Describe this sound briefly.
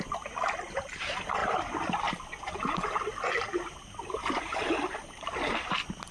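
Water splashing and sloshing in an irregular run as someone wades through a shallow, muddy stream.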